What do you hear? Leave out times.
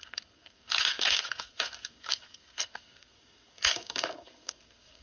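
Stiff clear plastic blister pack being handled and cut open with scissors.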